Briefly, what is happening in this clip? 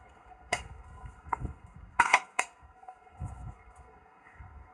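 Kitchenware knocking and clinking against a glass jug as grated green mango is tipped into it: about five sharp knocks.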